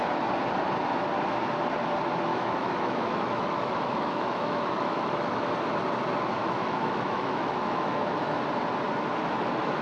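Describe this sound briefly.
Spray booth ventilation running: a loud, steady rush of moving air with a faint hum in it.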